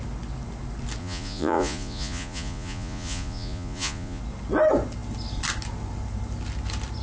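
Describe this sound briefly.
Plastic Rubik's cube layers clicking as they are twisted, in quick irregular ticks.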